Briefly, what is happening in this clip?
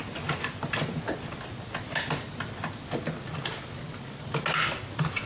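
Small plastic clicks and rattles as the 1996 Buick LeSabre's power window switch assembly and its wiring connectors are worked loose with a screwdriver.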